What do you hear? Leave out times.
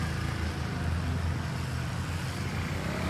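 Motorcycle engine running at low revs with a steady low rumble while the bike turns at low speed.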